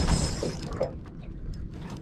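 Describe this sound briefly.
Small spinning reel and rod being worked while a hooked fish is played on light line: irregular mechanical clicking and rubbing.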